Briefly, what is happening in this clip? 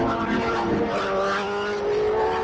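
Formula 3000 race cars' 3-litre V8 engines running at high revs, several at once, their pitch rising and falling as they pass through the corners.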